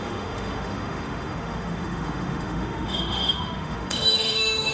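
Street traffic noise, then a vehicle horn: a short high toot about three seconds in, and a loud steady honk that starts suddenly about four seconds in.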